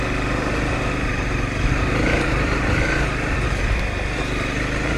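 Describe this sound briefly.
Honda CRF250L's single-cylinder four-stroke engine running steadily while riding.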